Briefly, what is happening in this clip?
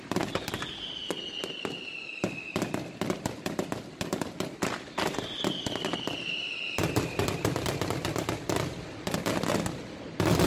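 Sanseverese-style fireworks battery firing.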